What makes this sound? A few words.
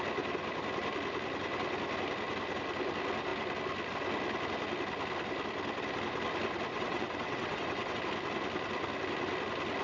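starter motor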